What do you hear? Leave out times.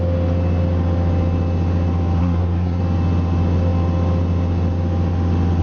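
John Deere 4700 self-propelled sprayer's diesel engine running steadily as the machine drives through the field, a constant low hum with steady tones above it, heard from outside the cab.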